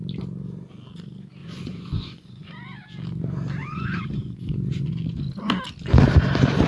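Elf sphynx mother cat purring steadily, with newborn kittens giving short high squeaky mews here and there. A loud rustling bump comes about six seconds in.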